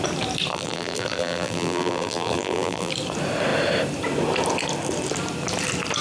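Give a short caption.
Close-up eating sounds: fingers mixing rice and chicken curry on a plate, and chewing with many short wet mouth clicks.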